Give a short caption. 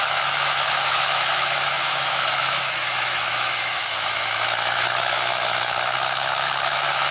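Mahindra Arjun Novo 605 DI-i tractor's four-cylinder diesel engine running under load while driving a rear-mounted rotary tiller through paddy stubble, with the tiller's mechanical clatter over the engine.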